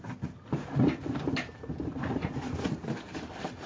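Handling noise around a scooter engine's cylinder base: scattered light clicks, rattles and rustles of the cam chain and parts being worked by a gloved hand, with a few short knocks, the loudest about a second in.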